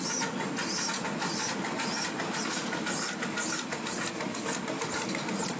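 Miniature steam locomotive chuffing as it runs past hauling passenger cars, a fast, even beat of hissing exhaust puffs over the clatter of the wheels on the track.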